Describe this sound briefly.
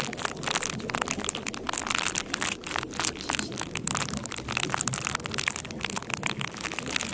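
Steady rain-like noise, thick with small crackles, over a muffled low murmur, with no clear break or change.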